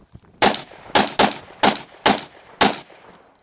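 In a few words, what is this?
rifle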